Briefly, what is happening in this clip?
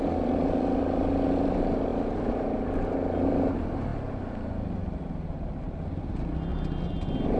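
Bajaj Pulsar RS200 single-cylinder motorcycle engine pulling up a steep hill road at low speed.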